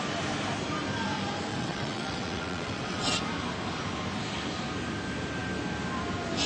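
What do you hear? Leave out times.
Steady outdoor city background noise like distant traffic, with faint snatches of voices and a few sharp clicks spread through it.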